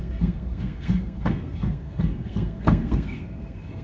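Boston Dynamics Spot Mini quadruped robot's feet stepping on a hollow stage: a quick run of dull thuds, a few per second, with two sharper knocks, the louder about three seconds in.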